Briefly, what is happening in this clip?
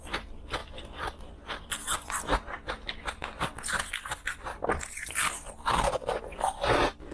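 A person biting and chewing bars of crumbly, granular frozen ice, close to a clip-on microphone. Crisp crunches come in a dense stream throughout.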